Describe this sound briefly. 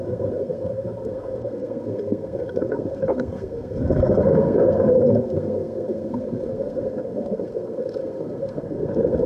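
Underwater recording of scuba divers breathing out through their regulators.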